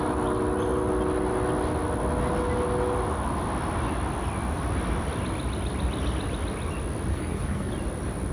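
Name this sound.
train horn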